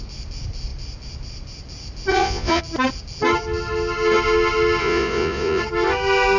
Island Korcula, Croatia, crickets and accordion - a forgotten village
Andrija Bilis playing accordion in front of his house in Zrnovo
26 August 1996